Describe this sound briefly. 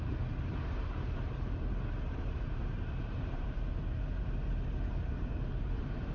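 A songthaew pickup-truck shuttle driving along a road, heard from a passenger seat: a steady engine hum under continuous road and wind noise.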